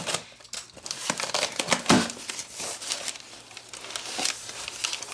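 A cardboard shipping box being opened by hand: tape and flaps rustling and scraping, and crumpled packing paper crinkling, with a heavier knock about two seconds in.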